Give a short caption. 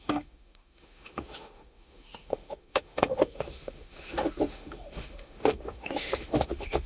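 Handling noises: clear plastic wrapping crinkling and rustling around a handheld car vacuum cleaner, with irregular clicks and knocks as its power cord and plug are handled. The vacuum's motor is not running.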